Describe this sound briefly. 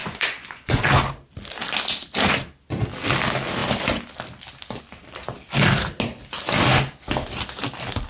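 Hands squeezing, stretching and folding a large mass of thick slime mixed with foam beads and sprinkles, giving sticky squelches, sharp pops and crunchy crackling in irregular bursts.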